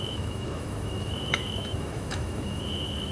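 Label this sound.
cricket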